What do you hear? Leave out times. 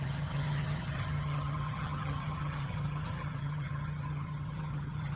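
A motor vehicle's engine running steadily with a low hum.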